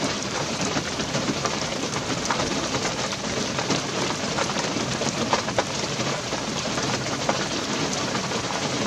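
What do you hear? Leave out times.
Light rain falling steadily in a pine forest: a continuous hiss dotted with the patter of many small drops.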